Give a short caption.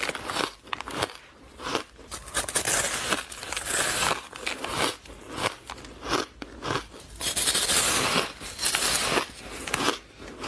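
Close-miked biting and chewing of fluffy, crumbly frozen ice.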